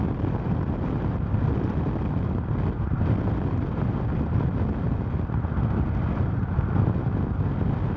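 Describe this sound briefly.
Steady, loud, low rush of wind noise against a storm-chase vehicle and its dash-mounted camera, with no distinct tones.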